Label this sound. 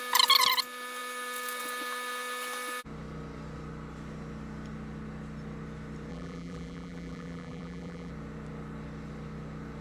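machine hum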